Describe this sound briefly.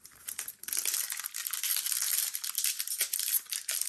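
Foil wrapper of a Pokémon booster pack crinkling as it is handled.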